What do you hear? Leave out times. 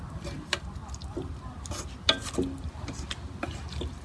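Chopsticks stirring and turning chicken drumsticks in sauce in an electric skillet: wet stirring with many small clicks and knocks of the chopsticks against the pan, and a few sharper knocks in the later part.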